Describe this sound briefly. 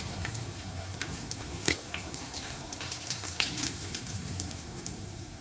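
Hot oil sizzling and crackling with many sharp pops around breadcrumb-coated paneer lollipops deep-frying in a kadhai. It dies down gradually as the pieces are lifted out of the oil with a slotted spoon.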